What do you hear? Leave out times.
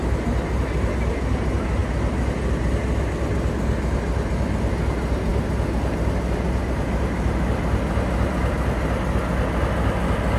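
Steady low rumble of a vehicle running.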